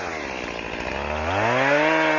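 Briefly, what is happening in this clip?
Stihl two-stroke chainsaw running and cutting brush and saplings low in the snow. The engine swings up and down in several long revs as it bites.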